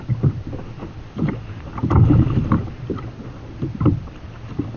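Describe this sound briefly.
Choppy sea slapping against the plastic hull of a Feel Free Lure 13.5 fishing kayak: an irregular run of low thuds and splashes.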